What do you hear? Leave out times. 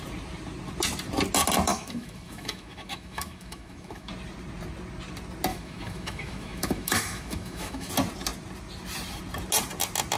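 Hand tools and small parts being handled during work on an old TV: scattered clicks and knocks.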